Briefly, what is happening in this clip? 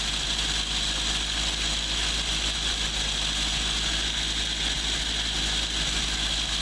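Toyota 20R 2.2-litre four-cylinder engine idling steadily, with the air cleaner off the carburetor.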